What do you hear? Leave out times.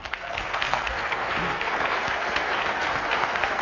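Large auditorium audience applauding.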